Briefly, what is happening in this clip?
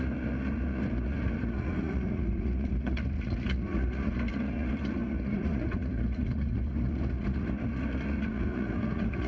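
Race car engine heard from inside the cabin, working hard, its revs climbing and dropping again and again as the car is driven flat out. Scattered knocks and clicks sound over the engine.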